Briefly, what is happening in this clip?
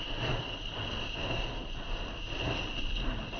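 Seawater splashing and rushing around a bodyboard and a camera close to the surface as the rider paddles.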